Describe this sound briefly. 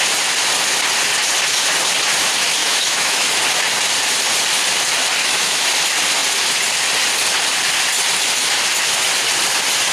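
Heavy downpour mixed with hail pelting wet concrete paving: a steady, dense hiss of countless impacts that holds even throughout.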